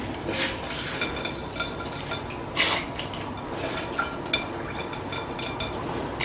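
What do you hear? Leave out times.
Washed rice being tipped and scraped by hand from a glass bowl into a pressure cooker: faint scattered clinks of glass against the metal pot, with a few short scraping rushes.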